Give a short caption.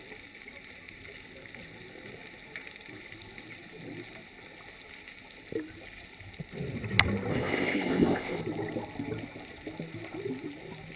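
Muffled underwater noise heard through a submerged camera.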